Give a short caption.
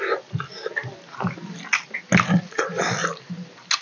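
Close-miked wet chewing of a mouthful of rice and fish curry, with frequent sharp irregular smacks and clicks from the lips and mouth.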